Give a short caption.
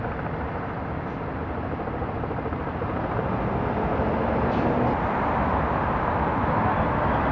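Road traffic: a steady hum of vehicle engines and tyres.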